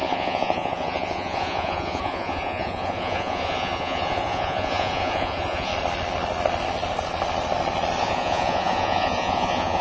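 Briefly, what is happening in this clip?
Air ambulance helicopter on final approach and landing: the rapid beat of its rotor, over a steady engine hum, grows steadily louder as it comes in low and settles near the ground.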